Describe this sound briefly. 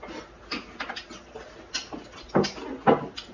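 Close-up eating sounds of people slurping cold bean-soup noodles (kongguksu) and chewing.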